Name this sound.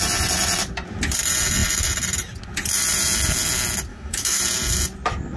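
MIG welder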